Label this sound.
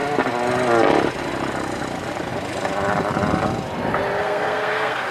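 rally car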